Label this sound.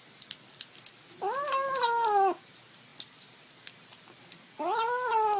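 cat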